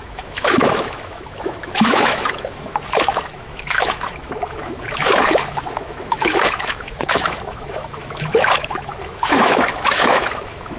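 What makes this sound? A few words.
lapping water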